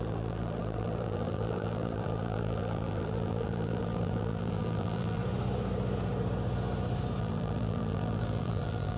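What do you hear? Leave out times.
Pioneer Valley Railroad diesel locomotive running as it comes up and passes, with thin high wheel squeals over its engine drone.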